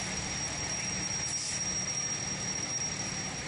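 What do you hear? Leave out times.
Fire truck engine running steadily with a constant low hum.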